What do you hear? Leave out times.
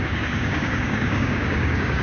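Double-stack intermodal container cars of a freight train rolling past at speed, a loud, steady noise of wheels on rail.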